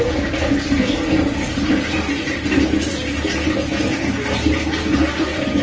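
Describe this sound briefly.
Water being poured and splashing over a cat during its bath and onto a tiled bathroom floor.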